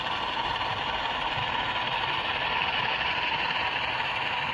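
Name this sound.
model train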